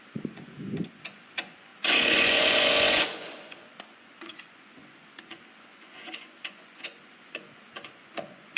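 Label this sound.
impact wrench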